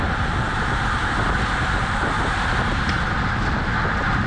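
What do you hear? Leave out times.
Steady wind rush buffeting a camera microphone on a bicycle moving at race speed, with a heavy low rumble and road noise.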